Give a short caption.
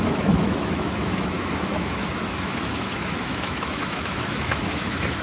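Steady heavy rain falling on wet tarmac.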